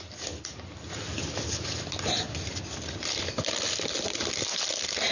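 Pokémon trading cards handled in the hands: scattered papery rustles and soft crinkles, louder in a few patches past the middle.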